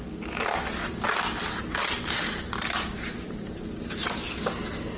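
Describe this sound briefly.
Scissors snipping through two layers of folded construction paper, in short irregular runs of cuts with brief pauses between them.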